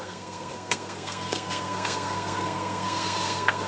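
Steady low electrical hum of aquarium equipment running in a fish room, with a thin high steady tone coming in about a second in and a few faint clicks.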